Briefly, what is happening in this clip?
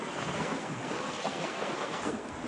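Steady rushing of moving river water, mixed with wind noise on the microphone.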